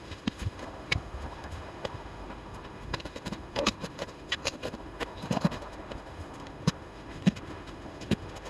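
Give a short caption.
Manual earth auger being worked in a post hole in stony ground: irregular sharp clicks and knocks, a few much louder than the rest, as the auger goes hard against stones in the soil.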